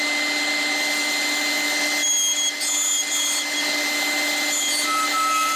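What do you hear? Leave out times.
Small wood lathe running steadily with a dust extractor drawing through the hood, while sandpaper rubs the spinning resin pen blanks.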